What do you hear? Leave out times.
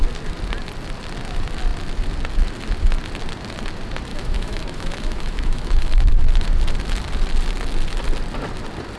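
Heavy rain falling, an even hiss of noise with many small drop impacts.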